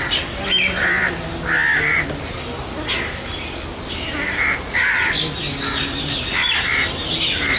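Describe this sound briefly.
Small songbirds chirping and twittering, with many short overlapping chirps and several runs of rapid trills.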